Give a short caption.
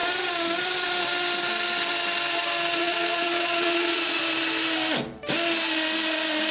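Nanwei 48VF cordless brushless drill in hammer mode, drilling into a concrete ceiling with a masonry bit. It runs in three bursts.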